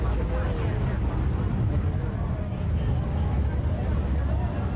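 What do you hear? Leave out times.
Steady, loud low rumble of a tour boat under way near the falls, with passengers' indistinct chatter over it.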